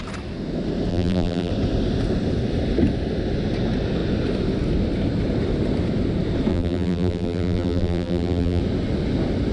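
Steady low rumble of wind buffeting the action-camera microphone, mixed with the rush of water pouring through the dam's open flood gates.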